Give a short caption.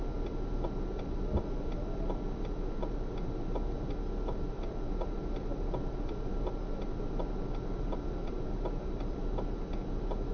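Steady, evenly spaced ticking inside a stopped car, over a constant electrical hum.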